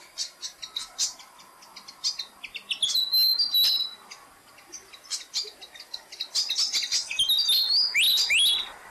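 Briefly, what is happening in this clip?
Malaysian pied fantail nestlings giving shrill begging chirps as the parent feeds them at the nest. The chirps come in loud bouts of quick downward-sweeping notes, separated by short pauses.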